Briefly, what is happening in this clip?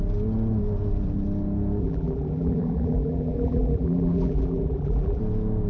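Ford Ranger Raptor's twin-turbo V6 driven in Baja mode, accelerating in two pulls.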